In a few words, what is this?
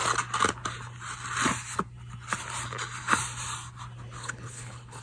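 paper packaging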